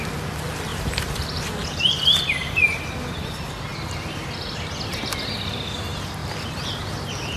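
Honeybees from an open package making a steady low hum, with a songbird chirping a few quick notes about two seconds in and fainter bird calls later.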